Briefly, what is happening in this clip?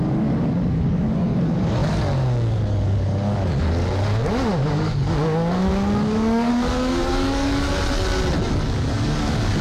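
2017 Triumph Daytona 675R's 675 cc inline-three engine, loud and close on the bike.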